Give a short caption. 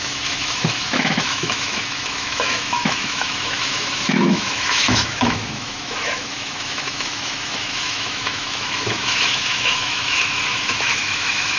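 Sliced onions sizzling in hot oil in a ceramic-coated wok, stirred with a wooden spoon that scrapes and knocks against the pan now and then.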